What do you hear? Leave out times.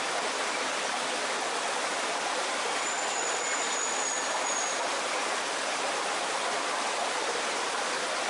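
Steady rushing noise, like running water.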